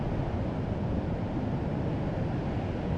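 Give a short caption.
Urriðafoss waterfall: a steady, dense rush of falling and churning white water, with wind gusting on the microphone.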